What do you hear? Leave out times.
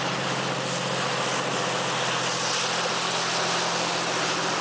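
A boat's engine hums steadily under the rush of water along the hull as the boat moves at sea.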